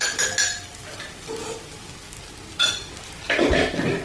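A metal fork and a plastic spatula scraping and clicking against a non-stick frying pan as pancakes are broken up and turned, in short bursts near the start, around three seconds in and just before the end. Between the strokes the pancakes are frying in the pan.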